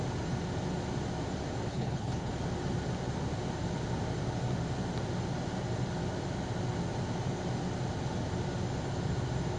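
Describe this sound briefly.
Cabin noise inside a Gillig BRT hybrid-electric transit bus under way: steady drivetrain and road noise. It grows louder past the midpoint as the bus picks up speed, with a faint whine rising in pitch.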